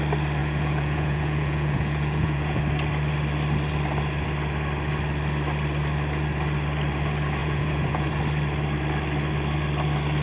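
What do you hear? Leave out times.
Farm tractor's diesel engine running steadily under load while it drives a rotary bed-forming tiller through the soil.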